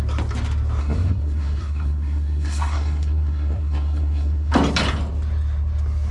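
Metal-framed wicker patio chairs being handled and stacked in a pickup truck's bed, with clattering knocks about two and a half seconds in and a louder one about four and a half seconds in. A steady low rumble runs underneath throughout.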